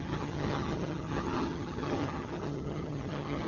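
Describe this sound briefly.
Wind buffeting the microphone while sliding down a groomed ski slope, with the hiss and scrape of moving over packed snow.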